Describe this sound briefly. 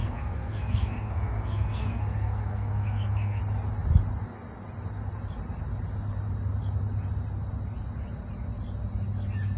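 Small birds chirping on and off.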